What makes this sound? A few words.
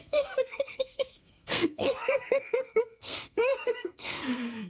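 laughter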